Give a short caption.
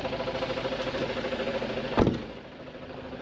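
A white panel van's engine running as the van drives slowly up and past close by, a steady hum that swells as it nears.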